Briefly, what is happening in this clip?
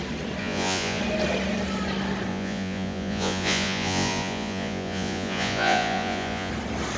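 Ice hockey play.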